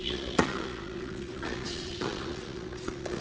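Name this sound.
tennis ball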